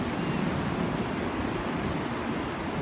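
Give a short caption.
Pacific Ocean surf breaking and washing over a rocky shore, a steady rushing.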